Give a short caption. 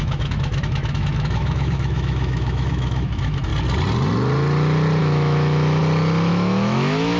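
Twin-turbocharged drag car's engine idling with a steady rumble.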